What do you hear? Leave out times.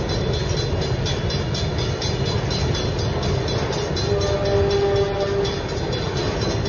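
Freight train of loaded flatcars rolling past, a steady rumble of wheels on the rails.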